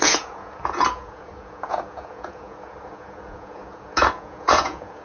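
Sharp plastic clicks and taps from handling a spring-loaded desoldering pump over the circuit board. The loudest cluster comes at the start, a few faint ticks follow, and two more clicks come about four and a half seconds in.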